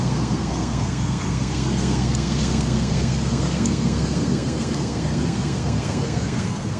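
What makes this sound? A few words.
motor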